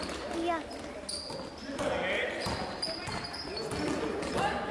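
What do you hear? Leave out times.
Basketball dribbled and bouncing on a sports-hall floor during play, with players' and spectators' shouting voices and brief high sneaker squeaks, all echoing in the gym.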